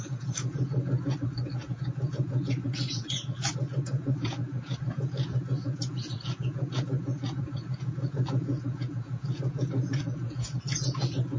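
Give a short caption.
Close-mouthed chewing of crisp raw cucumber.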